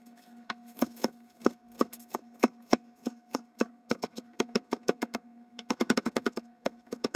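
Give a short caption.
Kitchen knife dicing red onion on a wooden cutting board: quick runs of sharp knocks as the blade strikes the board, in bursts with short pauses.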